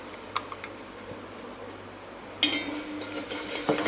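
Onions and ginger-garlic paste frying in oil in a steel pot, stirred with a steel spoon. A couple of light clicks come first, then the sizzling and stirring start suddenly about two-thirds of the way in and carry on.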